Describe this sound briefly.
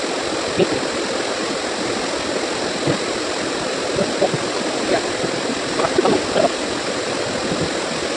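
Steady rush of a mountain stream running over rocks, with a few faint voices now and then.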